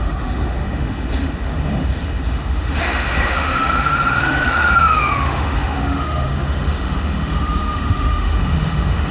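E217 series electric train starting to pull away: a whine from its VVVF inverter drive sets in about three seconds in, rises slightly, then glides down in pitch as the train accelerates, over a low steady rumble.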